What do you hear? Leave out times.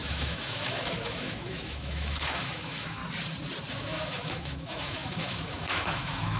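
Clear plastic bag rustling and crinkling as it is handled over a plastic basin.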